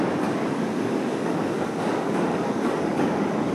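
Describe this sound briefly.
R32 subway train running out of the station into the tunnel.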